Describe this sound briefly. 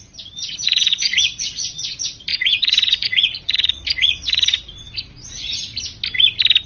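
Female prenjak calling in rapid runs of sharp, high chirps. This is the call used to lure other prenjak.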